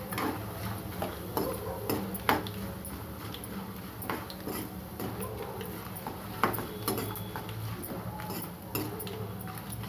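Metal ladle scraping and clicking irregularly against a pan while stirring peanuts, chana dal, garlic and curry leaves frying in oil, with a faint sizzle of the hot oil underneath.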